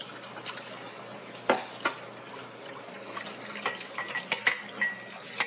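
Kitchen utensils and dishes clinking and knocking, a scatter of irregular clinks, a couple ringing briefly, over a steady low hum.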